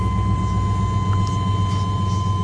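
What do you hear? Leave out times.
Pickup truck engine idling just after a cold start, heard from inside the cab: a steady low rumble with a thin, steady high whine over it.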